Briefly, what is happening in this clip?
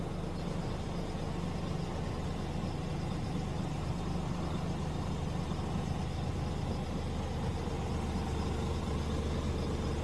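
Scania G400 truck's six-cylinder diesel engine idling steadily, heard from inside the cab as a low, even hum.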